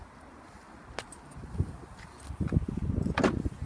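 A Toyota Yaris front door being opened by hand: a click and a dull knock, then a second or so of scuffing and handling knocks, and near the end the latch releasing with one sharp click.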